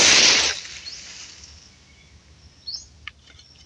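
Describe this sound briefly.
An armful of freshly cut grass fodder tossed down onto a pile.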